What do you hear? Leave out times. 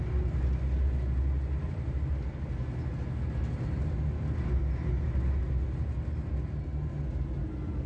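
Scania L94UB bus's rear-mounted 9-litre five-cylinder diesel engine running as the bus drives along, heard from inside the passenger cabin as a steady low drone that changes a little in pitch now and then.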